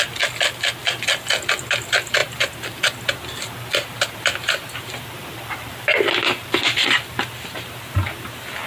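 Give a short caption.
Seasoning salt shaker shaken over a stainless steel bowl of raw lamb pieces.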